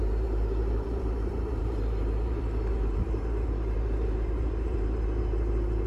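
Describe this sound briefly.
2014 Bobcat T770 compact track loader's diesel engine running steadily.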